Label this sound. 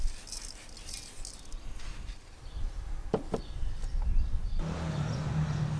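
outdoor ambience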